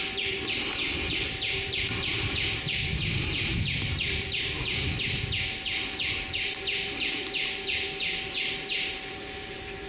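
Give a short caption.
A bird calling faintly.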